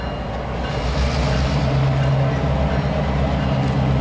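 EMD F-unit diesel locomotives, an F9A leading, running with a steady low engine drone. The drone grows a little louder about a second in and then holds.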